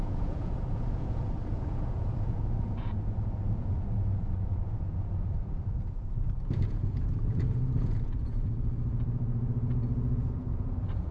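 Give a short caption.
Nissan Titan pickup being got into and driven off.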